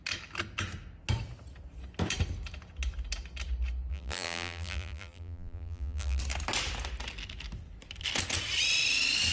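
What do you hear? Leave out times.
Power screwdriver whirring in four short bursts, backing out the cylinder screws of a Husqvarna 252RX brushcutter's two-stroke engine so the cylinder can come off. Metal tools and small parts click and knock in between.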